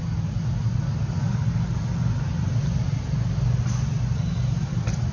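Steady low rumble of background noise, with a couple of faint clicks in the last second and a half.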